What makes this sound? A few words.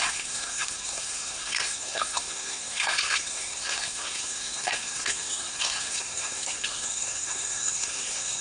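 wading bird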